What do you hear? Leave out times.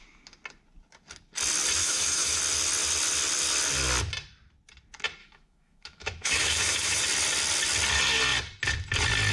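Cordless impact wrench running in four bursts.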